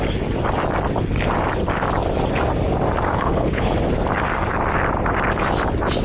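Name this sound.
footsteps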